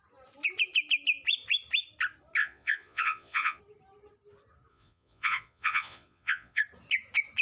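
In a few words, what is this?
leafbird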